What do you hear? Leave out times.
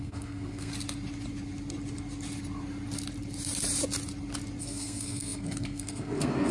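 Scrapes, rubs and crinkles of wooden boards and a veneer sheet being handled and slid by hand, over a steady low hum.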